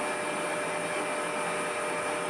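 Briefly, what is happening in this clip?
Large electric motor and horizontal multistage pump of a reverse osmosis plant running steadily: a loud, even machine noise with a constant whine of several steady tones.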